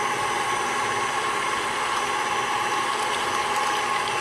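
Electric mixer running steadily at speed with a constant motor whine, its beaters whipping very cold whipping cream into softened cream cheese for a filling that is starting to firm up.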